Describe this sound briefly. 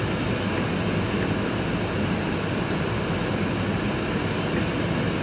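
Steady road noise inside a car's cabin as it drives slowly over packed snow: tyres rumbling on the snowy road with the engine running underneath.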